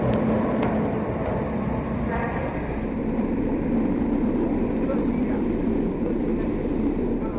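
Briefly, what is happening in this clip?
Underground SEPTA trolley running through the tunnel.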